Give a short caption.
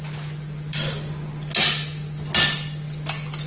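Handling noises from building work.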